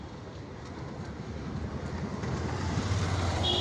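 Freight train of tank wagons rumbling steadily over a bridge, with a motorcycle growing louder as it comes through the underpass below. A vehicle horn honks near the end.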